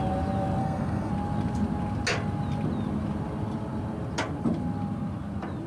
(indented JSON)
{
  "title": "2HHF+2F الوردة، Bahreïn - Extracteur de Pétrole Schlumberger",
  "date": "2021-05-31 15:30:00",
  "description": "Dans le désert du bargain en direction du \"Three of Life\" le paysage de champ pétrolifère voit défiler une succession d'extracteurs. ici le \"Schlumberger\".",
  "latitude": "26.03",
  "longitude": "50.57",
  "altitude": "33",
  "timezone": "Asia/Bahrain"
}